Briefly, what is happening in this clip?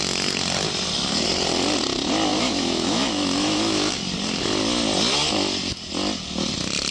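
Yamaha 250 cc four-stroke dirt bike engine heard on board while riding a rough trail, its pitch rising and falling continually with the throttle.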